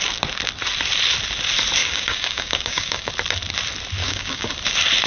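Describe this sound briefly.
Egg and rice sizzling in a black iron pan over a wood fire, stirred with a metal ladle, with the fire crackling throughout.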